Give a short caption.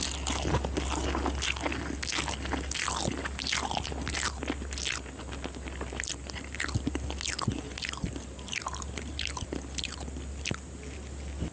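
Close-miked chewing of a mouthful of rice and chicken liver curry, with many sharp, irregular wet mouth clicks.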